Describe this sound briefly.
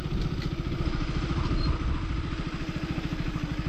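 A motor vehicle's engine running steadily on the move.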